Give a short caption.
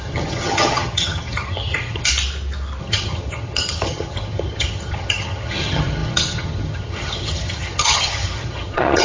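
Metal spoon clinking and scraping against a small porcelain bowl in scattered small clicks.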